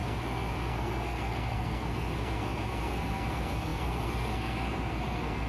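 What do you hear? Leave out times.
Steady engine drone of a sand-dredging pump running continuously, with the hiss and splash of water jetting from a hose and churning slurry underneath.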